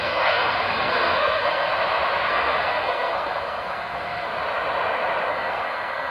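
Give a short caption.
Jet engines of an arriving Airbus A320-214.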